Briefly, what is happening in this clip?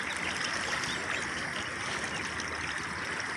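Shallow creek running steadily over a gravel bed, an even rush of water.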